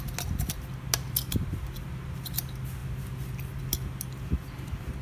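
Small plastic clicks and handling noises as a battery is fitted into a Magicsee Z2 Pro action camera's battery compartment, with the loudest click near the end as the compartment door snaps shut.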